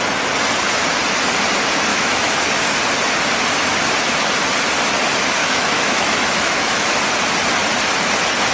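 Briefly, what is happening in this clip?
Mountain stream cascading down over rocks, a steady, unbroken rush of water.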